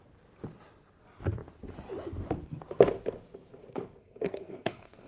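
Large cardboard game board being unfolded and laid flat on a wooden table: scattered soft knocks and rustles of board and cardboard, the loudest a little after two and a half seconds in.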